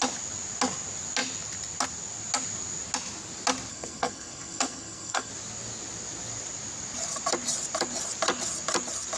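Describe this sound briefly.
Machete chopping into a green bamboo pole.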